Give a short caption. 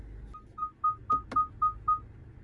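A car's parking-assist chime: one short low beep.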